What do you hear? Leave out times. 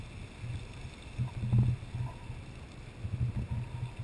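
Lady Knox Geyser erupting: a muffled low rush from the jet of water and steam that swells and fades irregularly.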